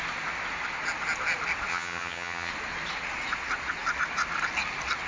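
A flock of ducks quacking in quick runs of short calls: a first run about a second in, then a louder, longer run from about three and a half seconds.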